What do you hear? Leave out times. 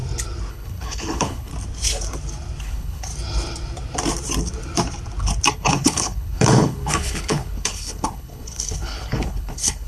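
Mat board and artwork paper being handled and slid on a desktop: scattered rubbing and rustling.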